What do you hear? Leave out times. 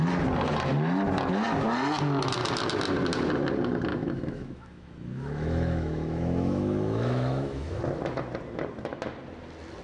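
BMW M4 twin-turbo straight-six engines with aftermarket sport exhausts, revved repeatedly at low speed: the engine note rises and falls several times, with clusters of sharp exhaust crackles and pops on the lift-off.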